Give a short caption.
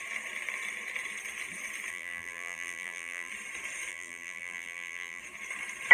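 Chopped vegetables dropped into a pot of hot oil with a steady sizzle.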